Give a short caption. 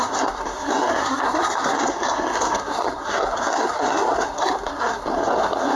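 Inside a Subaru Impreza on a loose dirt autocross course: the flat-four engine running hard under a dense, crackling rattle of gravel and mud thrown against the underbody and wheel arches.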